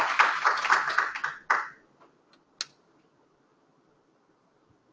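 An audience applauding, the clapping dying away about two seconds in. A single sharp click follows about a second later, then only faint room hiss.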